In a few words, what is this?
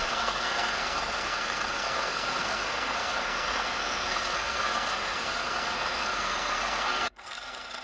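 drill press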